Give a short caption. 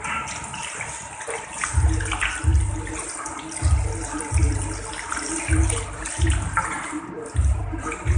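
Water running from a salon shampoo-basin tap and hand shower, splashing over hair into the ceramic basin as the hair is rinsed.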